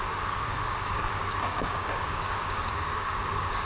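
Steady background hiss of the recording with a low hum beneath it, and one faint click nearly two seconds in.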